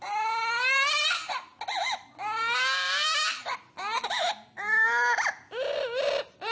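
Amazon parrot calling loudly in a string of long wavering cries that rise in pitch, with a harsher screech about two and a half seconds in and a quick run of short calls near the end.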